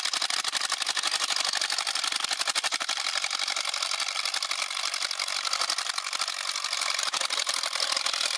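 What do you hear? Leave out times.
Vintage crawler tractor's engine running steadily under load as it pulls a plough through the field.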